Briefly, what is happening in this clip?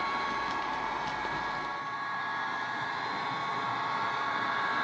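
Sound-decoder recording of an Irish class 071 diesel locomotive's engine running, played through the model's small double speaker, a steady drone with a high whine.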